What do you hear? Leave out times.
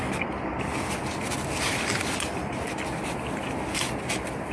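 Close-up chewing of a bite of toasted quesadilla, with irregular crisp crunches and crackles at the mouth. Under it runs a steady low rushing noise.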